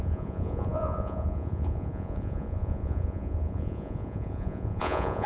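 A cricket bat strikes the ball with a sharp crack about five seconds in, and players shout right after. Before that there is only faint distant talk over a low steady hum.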